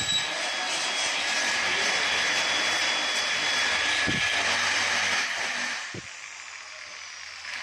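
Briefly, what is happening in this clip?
Electric drill boring holes through an aluminium screen-door frame profile to open the slot for a door lock, the motor running under load.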